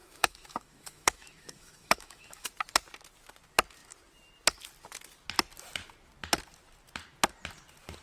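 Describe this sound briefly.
Chopping into a wooden bowl blank with a short-handled edged hand tool.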